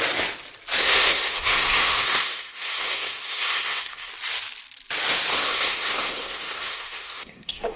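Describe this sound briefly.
A clear plastic bag crinkling and rustling as it is shaken to coat the food cubes inside with starch. Later, aluminium foil crinkles.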